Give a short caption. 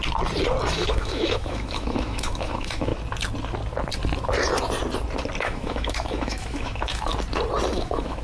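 Close-miked eating sounds: a person chewing chicken curry and puri, with constant wet mouth smacks and sharp clicks.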